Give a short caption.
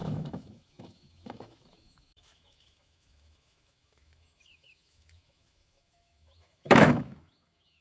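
Dry bamboo poles being handled and dropped onto a pile: light knocks and rustling.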